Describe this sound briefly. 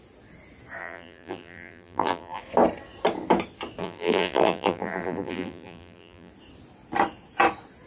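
Steel carving chisels and gouges knocking and clinking against each other and the wooden board as they are handled and set down.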